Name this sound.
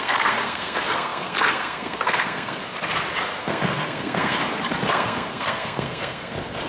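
horse hooves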